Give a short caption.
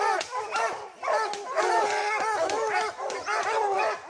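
A pack of bear hounds baying and barking without let-up, many dogs' voices overlapping.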